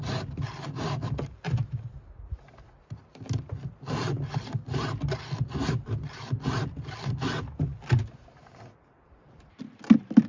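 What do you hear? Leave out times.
A chainsaw chain being hand-filed with a two-file sharpening guide: repeated rasping file strokes on the cutters.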